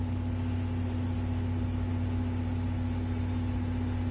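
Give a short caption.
DE10 diesel-hydraulic locomotive's engine running at low power as the locomotive moves slowly, a steady deep drone.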